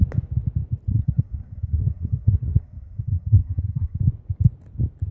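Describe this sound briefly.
Maltese dog chewing a chicken-strip treat close to the microphone.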